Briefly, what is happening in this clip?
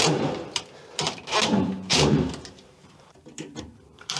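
DeWalt cordless drill driving screws into a trap door frame.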